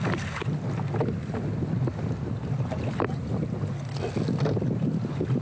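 Wind buffeting the microphone on open ocean, a steady low rumble, with water splashing and slapping against the kayak and its outrigger floats and a few short sharp knocks.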